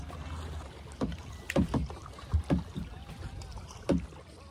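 Water splashing around a kayak: short irregular splashes and knocks of a paddle and small waves against the hull, about eight in all.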